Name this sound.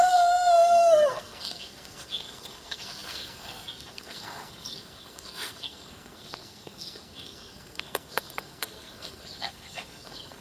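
rooster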